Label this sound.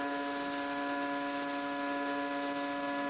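spray gun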